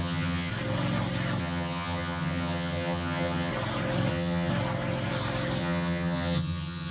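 A steady low mechanical drone with a hiss over it, which cuts off sharply near the end.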